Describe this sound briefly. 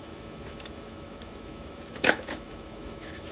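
Small clicks and clinks of metal as a Fiat 126 starter motor is worked on with pliers and turned over in the hands.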